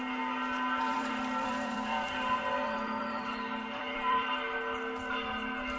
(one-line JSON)
{"title": ":jaramanah: :church bells from the tape: - twentynine", "date": "2008-10-14 10:06:00", "latitude": "33.50", "longitude": "36.33", "altitude": "677", "timezone": "Asia/Damascus"}